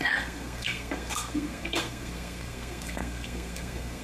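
Mouth sounds of a person tasting food off a spatula: a smack about a quarter-second in, then a few faint clicks of chewing.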